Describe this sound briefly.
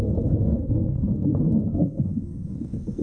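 A diver's exhaled breath bubbling out of the regulator, picked up by a camera underwater.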